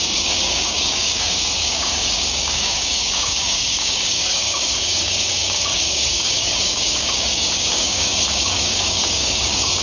Fuyang Eco Park, 大安區台北市 - in the park
Many elderly people doing exercise in the park, Bird calls, Cicadas cry, Traffic Sound
Zoom H2n MS+XY